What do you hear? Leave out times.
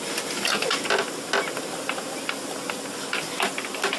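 Commodore 64 keyboard keys being pressed.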